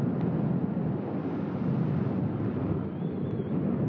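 Steady loud rush of wind buffeting the microphone on a moving motorcycle, with the engine and road noise mixed in underneath.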